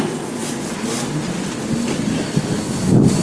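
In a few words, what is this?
knock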